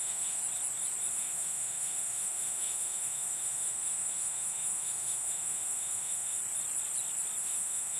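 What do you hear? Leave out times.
Steady chorus of insects, a high-pitched, finely pulsing trill that runs without a break.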